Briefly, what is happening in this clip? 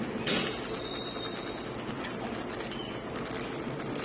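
A metal spoon stirring and tossing small raw fish in a stainless steel bowl, clinking and scraping against the metal.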